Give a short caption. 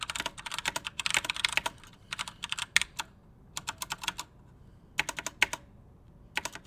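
Typing on a Razer Pro Type keyboard with Razer Orange tactile switches, a somewhat dampened keystroke sound.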